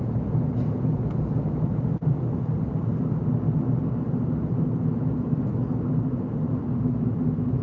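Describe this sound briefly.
Road and engine noise of a car heard from inside the cabin while driving, a steady low hum.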